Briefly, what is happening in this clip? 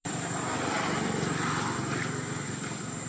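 Indistinct voices over outdoor ambience, with a steady high-pitched insect drone throughout.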